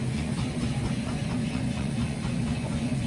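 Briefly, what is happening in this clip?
Stream of water pouring onto a red-hot forged steel sledgehammer head to quench it, the water boiling off the hot steel in steam with faint scattered ticks, over a steady low machine drone.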